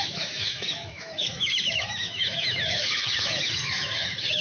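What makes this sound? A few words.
bird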